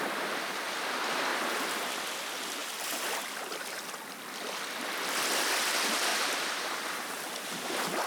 Spain - Waves Pegura Beach
Waves lapping Segura Beach, it had been windy the day before but this day sunny and calm. Sony M10 Rode Stereo Videomic Pro X
Peguera, Illes Balears, Spain, 9 March 2017, 08:30